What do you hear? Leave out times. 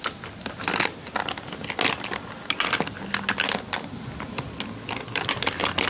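Hands rummaging through a plastic makeup bag: crinkling of the bag with many irregular sharp clicks and taps of makeup items such as compacts, brushes and pencils knocking together.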